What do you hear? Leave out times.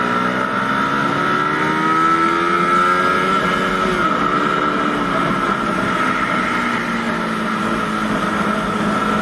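Suzuki Satria FU motorcycle engine under way, its pitch rising and falling several times as the rider accelerates, shifts and rolls off through the bends, over a steady rush of wind and road noise.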